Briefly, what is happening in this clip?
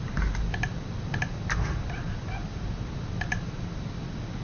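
Computer mouse buttons clicking: a handful of sharp clicks at irregular moments, some in quick pairs, over a steady low hum.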